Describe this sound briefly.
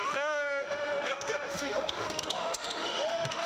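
Live gym sound of a basketball game: players and spectators calling and talking over one another, the ball bouncing on the hardwood, and sneakers briefly squeaking on the court.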